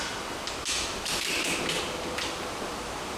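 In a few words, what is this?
airsoft rifle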